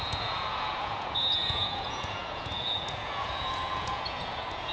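Busy sports-hall din during volleyball play: balls bouncing and being struck across the courts, over a steady murmur of crowd voices.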